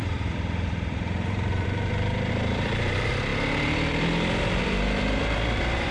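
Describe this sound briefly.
Honda ST1300 Pan European's V4 engine pulling up through the revs several times, dropping back between rises as the motorcycle accelerates and shifts gear, over steady wind and road noise.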